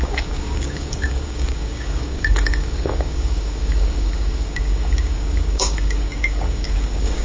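Drinking from a glass mug: sips and swallows of liquid, with glass clinks as the mug is handled and one sharp clink about two thirds of the way through.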